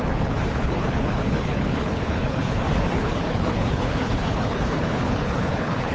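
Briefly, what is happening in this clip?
Heavy sea waves breaking against a concrete sea wall and washing across a flooded promenade: a continuous, dense rush of surf.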